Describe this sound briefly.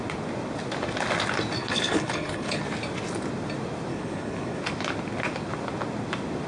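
Plastic parts bags crinkling and rustling as they are handled, with a bag snipped open by scissors and small hardware (screws, plastic wall anchors, rubber spacers) clicking and clattering onto a table.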